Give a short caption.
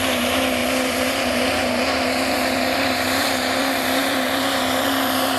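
Diesel 4x4 pickup's engine at full throttle pulling a weight-transfer sled.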